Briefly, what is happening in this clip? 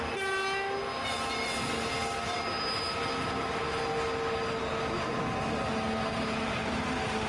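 Freight train passing along the track with a steady rumble.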